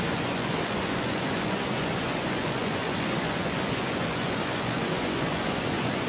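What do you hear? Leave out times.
Waterfall in flood, a wide curtain of water pouring down a rock face into a pool: a steady, loud rush of falling water.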